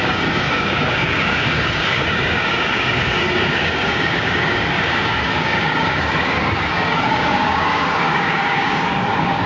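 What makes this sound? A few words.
steam train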